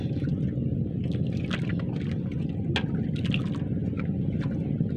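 Steady low rumble of a small fishing boat's engine running, with water sloshing and a few light clicks from handling the fishing tackle.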